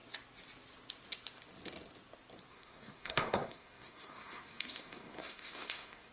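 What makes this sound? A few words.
paper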